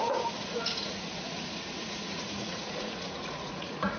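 Chicken broth pouring from a carton into a pot of cooked vegetables, a faint steady liquid sound, with a light knock near the end.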